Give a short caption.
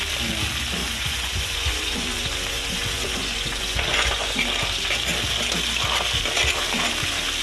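Tampayan clams in their shells sizzling in a hot pan of sautéed garlic, ginger and tomato, with a steady frying hiss and scattered clicks of shells knocking against each other and the pan.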